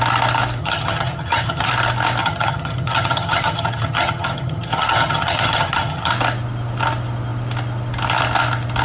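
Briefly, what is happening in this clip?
Cheap plastic 3x3 speed cube being turned quickly during a timed solve: rapid clicking and clacking of its layers in bursts, with short pauses between them, over a steady low hum.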